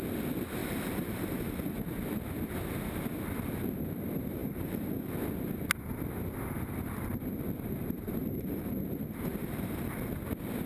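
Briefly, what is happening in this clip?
Motorcycle riding along a dirt track, its engine running steadily under heavy wind buffeting on the microphone.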